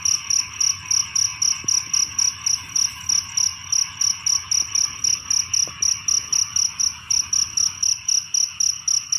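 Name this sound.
cricket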